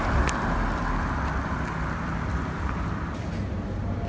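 Car driving past on a street, its tyre and engine noise fading away over about three seconds over a low traffic rumble, with one short tick about half a second in.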